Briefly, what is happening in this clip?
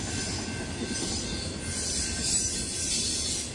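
Double-stack intermodal well cars of a freight train rolling past close by: a steady rumble of steel wheels on rail, with a thin, steady high-pitched wheel squeal and stretches of louder high-pitched hiss coming and going.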